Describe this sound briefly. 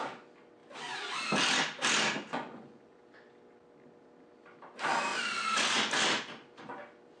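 Cordless impact driver driving screws into a wooden face frame.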